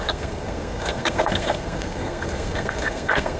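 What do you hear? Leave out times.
Sparse clicks, taps and light knocks at irregular intervals from hands fitting parts and connectors on a racquet diagnostic machine being assembled.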